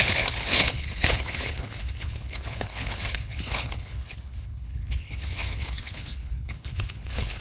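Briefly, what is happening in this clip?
Dry leaf litter and undergrowth rustling and crinkling in irregular bursts as hands push through it and handle freshly picked mushrooms.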